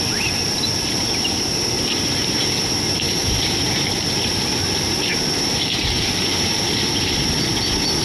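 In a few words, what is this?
birds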